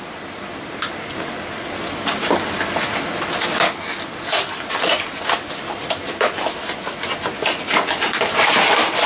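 A small cardboard box of bike parts being handled and opened: scattered clicks, taps and rustles, beginning about one and a half seconds in and coming quicker near the end.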